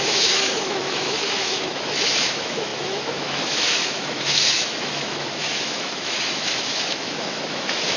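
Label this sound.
wind and waves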